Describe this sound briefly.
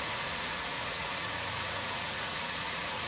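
Tormach 770 CNC mill running a 1/16-inch end mill through P20 tool steel: a steady hiss over a low hum.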